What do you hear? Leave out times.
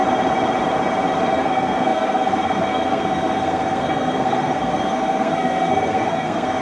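Station platform sound as a JR Kyushu 813 series electric train draws in.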